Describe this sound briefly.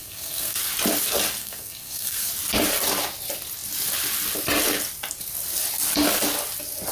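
Bare feet squishing and treading moist chocolate cake.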